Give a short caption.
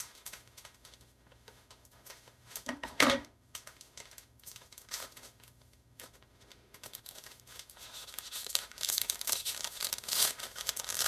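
Plastic wrapper of a football trading card pack crinkling and tearing as it is cut and pulled open by hand, loudest and most continuous in the back half.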